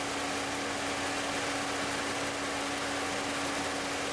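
Chevy Impala's engine idling with the air conditioning running: a steady engine-bay noise with one constant hum.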